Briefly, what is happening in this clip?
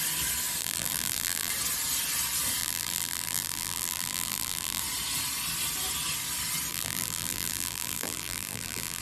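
Steam hissing steadily from a steam-hauled train of carriages moving slowly past.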